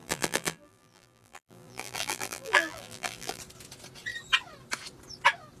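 Metal utensil scraping and tapping against a stainless steel pot while mashed potatoes are scooped out, in quick runs of clicks, with a few short falling squeaks.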